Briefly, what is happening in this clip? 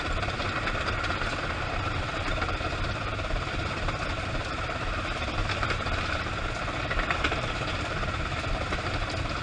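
Steam whistle of Green Goddess, a 15-inch gauge Pacific steam locomotive, blown from the cab.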